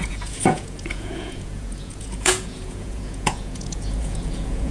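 Three sharp clicks from handling a Sony ICF-306 portable radio as its carry handle is folded down and its telescopic antenna pulled out; the middle click is the loudest.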